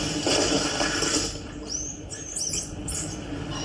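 Edible dormouse (Glis glis) giving a short run of faint, high-pitched squeaks about halfway through, heard through a television's speaker.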